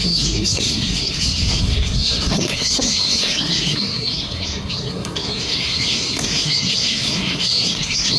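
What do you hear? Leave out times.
Small birds chirping and twittering on and on, with a few light wooden knocks as beehive frames are shifted and lifted.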